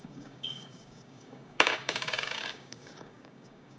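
A sharp knock followed by a quick rattling clatter lasting about half a second, like a small hard object dropped and bouncing on a desk. A short, faint high tone sounds about a second earlier.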